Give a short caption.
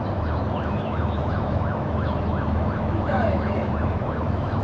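Steady distant city noise of traffic and fire appliances, with an emergency-vehicle siren sounding through it.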